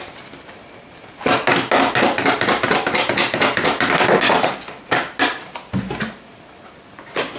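A deck of oracle cards being shuffled by hand: starting about one and a half seconds in, a quick run of rapid card clicks for about three seconds, then a few separate snaps as cards are drawn and laid down.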